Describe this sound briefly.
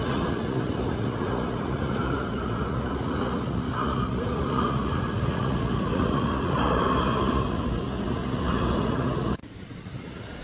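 Jet airliner engines running loud and steady as a twin-engine widebody jet lands.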